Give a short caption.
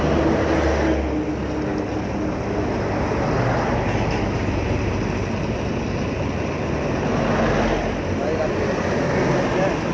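Road traffic with trucks and cars going by, the noise swelling several times as vehicles pass.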